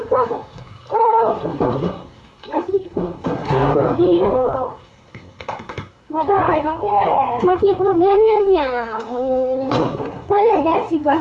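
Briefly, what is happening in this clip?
Young girls' voices through most of the stretch, with a metal spatula scraping and knocking against a frying pan as a fried egg is lifted out and put on a plate.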